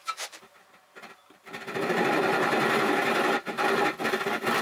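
Hand saw cutting a joint in wood, played back at four times speed so the strokes run together into a fast, loud rasping buzz; it starts about one and a half seconds in, after a few short knocks and taps, and cuts off suddenly at the end.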